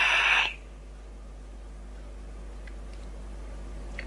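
Hissing draw through a rebuildable dripping atomizer on a vape mod fired at 70 watts, cutting off under a second in. Only faint room noise follows while the vapour is held.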